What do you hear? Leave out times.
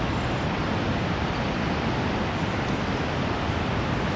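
Steady, even rushing of shallow water flowing over rocks.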